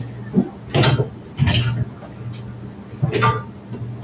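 A few short clicks and knocks, the loudest about a second in, as a cable is plugged into a computer.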